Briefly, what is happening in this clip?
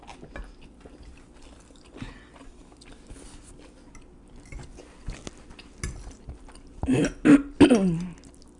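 Close-miked eating sounds: spaghetti being chewed, with small clicks of forks against plates.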